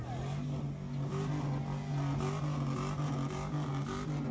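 Pickup truck engine running loudly close by, a steady low drone with higher tones stepping up and down over it.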